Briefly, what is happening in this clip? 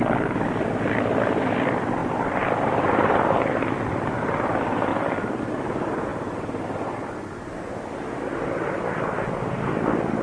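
Mi-24P attack helicopter flying past: the steady sound of its main rotor and twin turboshaft engines.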